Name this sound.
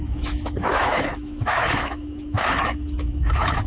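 trowel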